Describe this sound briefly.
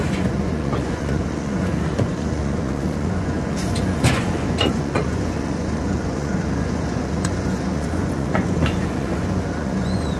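A vehicle engine running steadily as a low hum, with a few light knocks.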